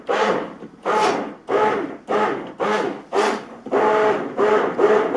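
Immersion blender whirring through mascarpone cream in a glass bowl in short pulses, about two a second, emulsifying the cream.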